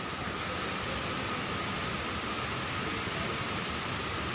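Steady rushing background noise inside an aquarium hall, with no distinct events.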